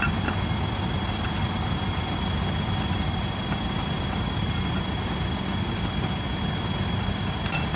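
Front wheel hub nut on an Isuzu 4HK1 truck being worked loose with a long-handled socket wrench over steady low background noise, with a sharp metallic click near the end.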